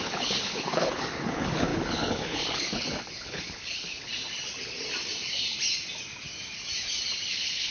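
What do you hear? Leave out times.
Amazon rainforest birds calling and chirping throughout.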